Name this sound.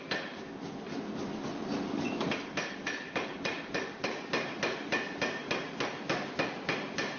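forging hammer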